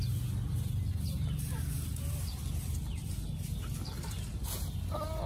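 Chickens clucking and small birds chirping in the background over a steady low rumble, with a louder clucking call near the end.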